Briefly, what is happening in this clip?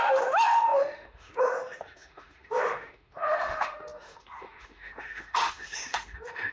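A dog barking and whining.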